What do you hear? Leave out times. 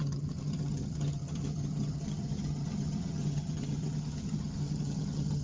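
Plymouth Barracuda's engine idling with a steady, rough low rumble.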